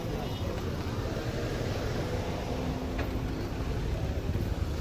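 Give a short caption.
Busy market street ambience of road traffic and people's voices.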